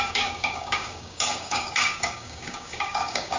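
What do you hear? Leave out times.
Irregular small metallic clicks and clinks against porcelain as the bidet's pop-up drain assembly is screwed into place from underneath the bowl.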